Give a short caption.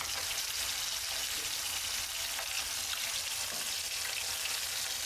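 Whole fish shallow-frying in soybean oil in a pan: a steady sizzle of hot oil, with a few scrapes and taps of a metal spatula nudging the fish so it doesn't stick.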